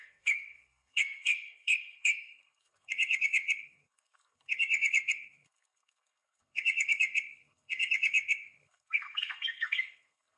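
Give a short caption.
Yellow-vented bulbul (trucukan) singing rapid bubbling, chattering phrases.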